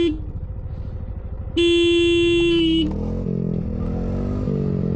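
A vehicle horn honks twice, a short one ending just after the start and a longer steady one of about a second. A motorcycle engine then revs up, rising in pitch and wavering as the throttle is worked.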